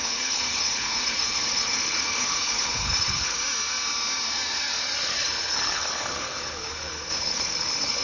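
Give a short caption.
Blade SR electric RC helicopter: the motor's high whine and the rotor blades whirring as it hovers.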